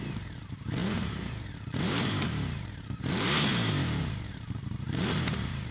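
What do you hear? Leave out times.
Indian FTR 1200's V-twin running through a Zard slip-on exhaust, blipped about a dozen times in quick succession. The pitch rises and falls with each rev.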